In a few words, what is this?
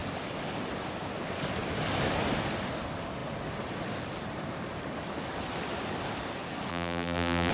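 waves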